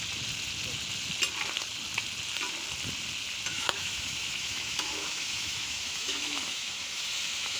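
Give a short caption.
Chicken and freshly added sliced onions sizzling in oil on a large iron tawa over a wood fire, a steady frying hiss, while a metal spatula scrapes and taps against the pan now and then.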